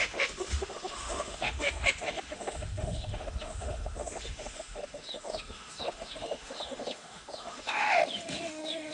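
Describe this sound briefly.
A flock of hens clucking steadily around the microphone.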